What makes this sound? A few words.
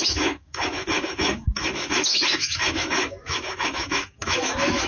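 hand file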